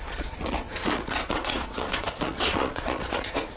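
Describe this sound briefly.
Close-up chewing and crunching of frozen crushed ice, a dense, continuous run of crackles and crunches, with a metal spoon scooping the ice from the bowl.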